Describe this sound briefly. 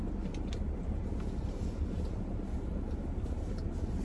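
Eating sounds during a mukbang.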